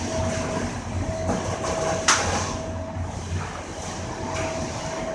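Inclined elevator cab in motion, giving a steady running noise with a constant high whine. There is one sharp click about two seconds in.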